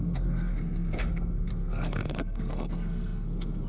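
Manure truck's diesel engine idling steadily, heard from inside the cab, with a few light clicks and knocks over it.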